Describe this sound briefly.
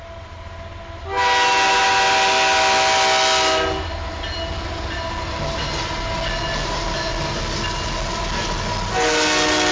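Diesel freight locomotives passing.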